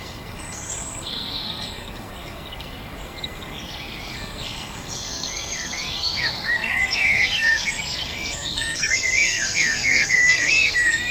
Vallée des Traouiero, Trégastel, France - Blackbirds, Evenings birds in the valley [Valley Traouïero]
Début de soirée. Le chant des oiseaux résonnent dans la clairière de la vallée. Merles.
Early evening. The birds singing resound in the clearing of the valley. Blackbirds.
April 2019.
Bretagne, France métropolitaine, France, 22 April 2019